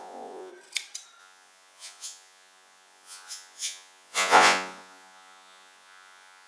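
Large steel scissors snipping thread fibres as a yarn pompom is trimmed: several short, sharp snips, often in quick pairs. About four and a half seconds in comes a louder clunk as the scissors are laid down on the table.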